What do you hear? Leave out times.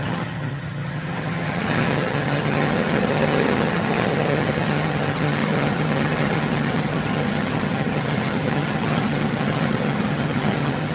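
CAP 10 aerobatic plane's four-cylinder Lycoming engine and propeller running steadily, heard inside the cockpit with airflow noise.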